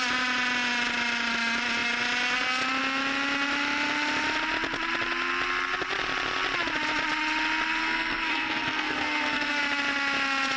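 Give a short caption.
Sport motorcycle engine running at high revs under way, its pitch rising and falling with the throttle.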